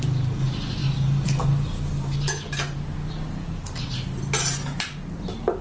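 A metal spoon clinking and scraping against a clay cazuela as pig's trotters are put into boiling salsa, with several sharp clinks in the second half. Under it is a steady low hum that fades about four seconds in.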